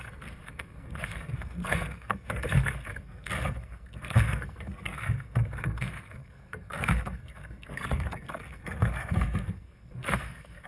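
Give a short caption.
Water splashing and slapping against the fiberglass hull of a Sunfish sailing dinghy under way through choppy water, in quick uneven slaps over a continuous wash, with a gusty low rumble underneath.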